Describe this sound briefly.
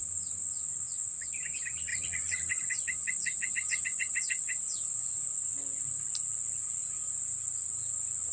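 Steady high-pitched drone of insects.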